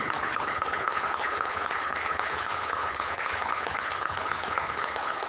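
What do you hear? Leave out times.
Audience applauding: many people clapping steadily, with a thin steady high tone underneath.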